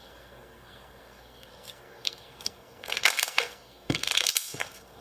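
Thick, glossy, clicky slime squished by hand: a few soft clicks, then two loud crackling bursts about a second apart as it is pressed down.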